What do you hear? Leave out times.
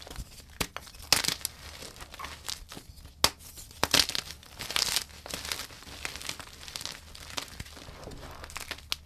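Chunks of gym chalk being crushed and crumbled: a dense, uneven crunching and crackling broken by frequent sharp snaps as pieces break apart.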